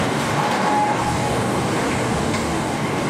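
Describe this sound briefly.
Sulzer-engined CFR Class 60 diesel-electric locomotive and its passenger coaches rolling past, wheels clicking over the rail joints. The train grows steadily fainter as it moves away.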